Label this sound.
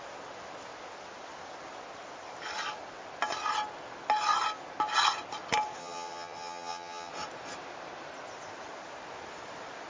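cookware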